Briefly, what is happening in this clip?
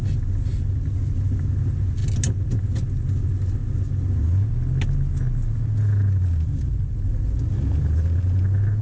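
Warmed-up 1979 Corvette L82 350 V8 heard from inside the cabin as the car pulls away and drives, its low rumble rising and falling with the revs.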